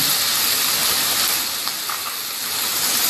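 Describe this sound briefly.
Diced capsicum, tomato and onion sizzling in hot oil in a kadai as a steel ladle stirs and tosses them, its scrapes and taps against the pan ticking through the steady frying hiss.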